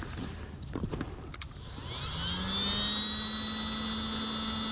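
A few clicks of handling, then about two seconds in a handheld electric air pump starts, its whine rising as the motor spins up and then running steadily. It is pumping air into a float tube's inflation bladder through its valve.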